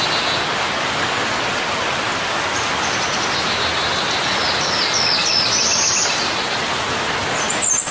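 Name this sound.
bird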